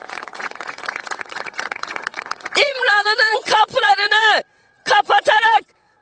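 A small crowd applauding for about three seconds. Then a woman speaks again in a raised, high-pitched voice.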